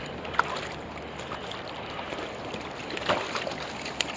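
A hooked trout splashing at the surface as it is drawn in to the bank, a few short splashes over the steady rush of river water.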